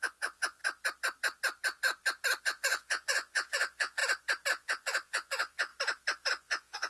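Caged chukar partridge (the 'lal keklik' type) calling: a fast run of sharp repeated notes, about five a second, that swells in the middle and stops near the end.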